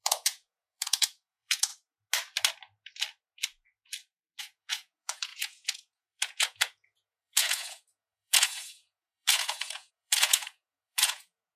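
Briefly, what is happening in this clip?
Slime being pressed and pulled by hand, giving sharp sticky pops and clicks in uneven runs.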